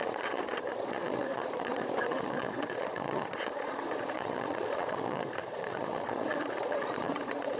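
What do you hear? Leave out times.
A Plarail battery-powered toy train's motor and gears whirring steadily as its wheels rattle along plastic track, with occasional sharper clicks.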